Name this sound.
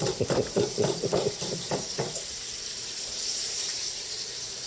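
frying food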